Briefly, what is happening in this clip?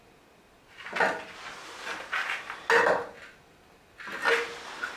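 Flagstones and a hand tool scraping and knocking while a stone floor is laid in mortar.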